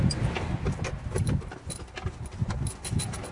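Hand tools clinking and knocking on metal in a car's engine bay, then a ratchet wrench clicking rapidly near the end as a rusty nut is worked loose.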